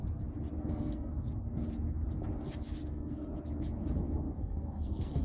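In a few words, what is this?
leaves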